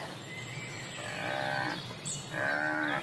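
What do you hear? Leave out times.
Greek water buffaloes calling.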